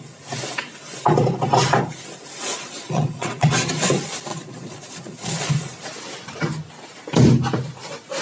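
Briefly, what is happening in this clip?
Plywood boards and wooden blocks being handled on a table saw's plywood top: intermittent sliding, rubbing and clattering, with a few sharp wooden knocks.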